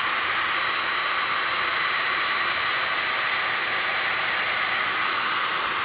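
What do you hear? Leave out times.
DEFA electric cab heater's fan running at full speed: a steady rush of blown air with a thin, high, steady whine from the fan motor.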